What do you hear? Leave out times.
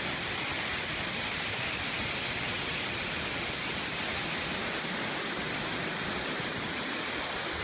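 A rainforest waterfall pouring into a rocky pool: a steady, even rush of falling water that does not change.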